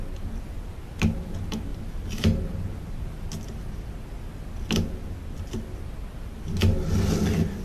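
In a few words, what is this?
drill pen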